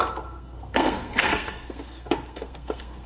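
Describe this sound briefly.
Steel gear set and shaft of a Polaris transmission clunking and rattling against each other and the aluminium case as they are fitted in by hand: a handful of separate knocks and clinks.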